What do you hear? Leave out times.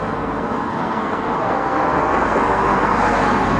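Diesel multiple unit approaching and passing close by.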